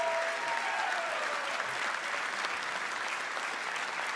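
Room of people applauding steadily, with a few voices cheering near the start.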